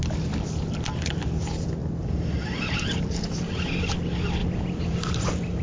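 Steady low hum of a boat's bow-mounted electric trolling motor, with one sharp click about half a second in.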